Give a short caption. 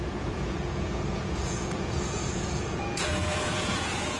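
Kobe Municipal Subway 6000-series train standing at the platform with its equipment running: a steady low rumbling hum.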